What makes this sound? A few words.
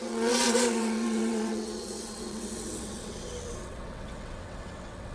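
steam whistle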